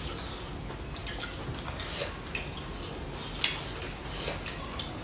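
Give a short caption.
People eating with their hands: quiet chewing and wet mouth smacks, with scattered small clicks.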